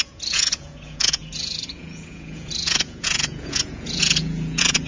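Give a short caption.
Tepus dada putih babbler calling in a cage: series of short, high, chirping notes repeated in quick clusters.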